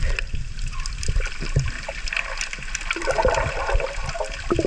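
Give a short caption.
Water sloshing and churning around a camera held underwater in the sea, heard muffled, with many scattered clicks and knocks and irregular louder surges.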